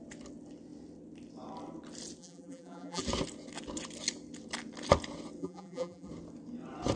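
A lemon half squeezed by hand over a plastic cup, the peel and pulp crackling and squishing in short irregular clicks from about two and a half seconds in.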